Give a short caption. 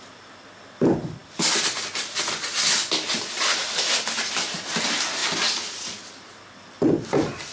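Cardboard box and packing material rustling and scraping as large prismatic LiFePO4 battery cells are unpacked, with heavy thuds.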